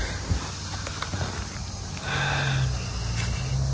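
Footsteps crunching faintly on dry leaf and pine-needle litter, with a few light clicks, then a low steady hum for a little under two seconds in the second half.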